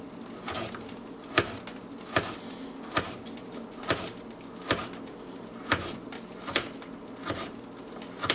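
A kitchen knife slicing a raw carrot into thin rounds, each cut ending in a sharp knock of the blade on a wooden cutting board, about one slice every second at an even pace, over a faint steady hiss.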